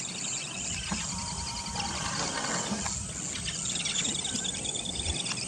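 Wetland ambience: birds chirping in quick repeated notes over a steady high trill of insects.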